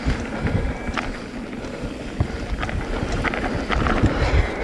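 Wind buffeting the microphone of a mountain bike riding fast down a dirt trail, with tyre rumble on the dirt. A few sharp knocks and rattles from the bike over bumps.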